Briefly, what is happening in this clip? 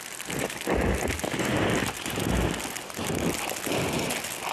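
Steady crackling and rustling from a plastic sheet covering the camera's microphone against the snow.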